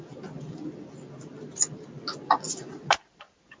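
Small craft scissors snipping at a thick bundle of yarn to cut a pom-pom: scattered light clicks of the blades, with one sharper click about three seconds in. The small scissors are struggling to get through the bundle.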